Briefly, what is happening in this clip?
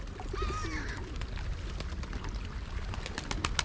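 Birds calling at a lake's edge.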